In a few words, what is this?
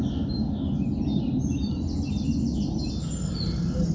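birds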